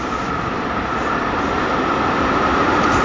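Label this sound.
freight train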